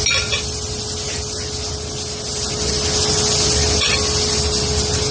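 Aloe vera gel being scooped out into a glass: a low hiss with a faint steady hum, broken by two light clicks against the kitchenware, one just after the start and one about three and a half seconds in.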